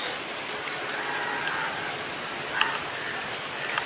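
Steady rushing hiss of outdoor background noise, with a few faint clicks near the end.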